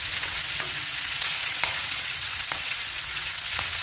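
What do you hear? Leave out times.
Chopped onion and green capsicum sizzling in hot oil in a kadhai while being stir-fried with a spatula: a steady frying hiss with a few light clicks and scrapes of the spatula against the pan.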